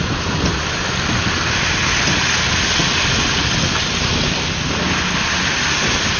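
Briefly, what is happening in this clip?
Road train's many trailer tyres rolling past on a gravel road, a steady loud rush of tyres on gravel with occasional knocks from the trailers loaded with steel rails.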